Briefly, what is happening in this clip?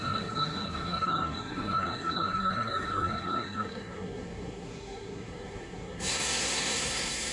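Hankyu 7300-series train standing at an underground platform.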